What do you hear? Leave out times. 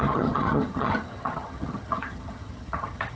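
Rustling and handling of a nylon barber cape being straightened around a seated client.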